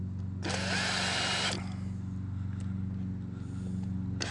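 Cordless screwdriver whirring in short bursts as it turns screws: one burst of about a second, then two brief ones near the end. A steady low hum runs underneath.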